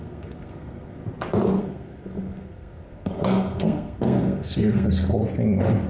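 Brass and steel parts of an antique arithmometer clinking and scraping as its top plate is worked loose from the mechanism: one clatter about a second in, then a run of sharper knocks and scrapes from about halfway on.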